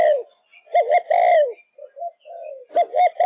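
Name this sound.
spotted dove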